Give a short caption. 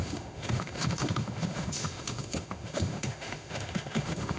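Plastic wiring-harness connectors and cables being handled and fitted together for a splitter: faint, irregular small clicks and rattles.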